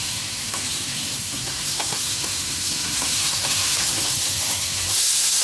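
Chicken pieces sizzling in oil in a nonstick pan on high heat while being stirred with a spatula, with scattered light scrapes and taps of the spatula on the pan. About five seconds in, the sizzle becomes suddenly louder.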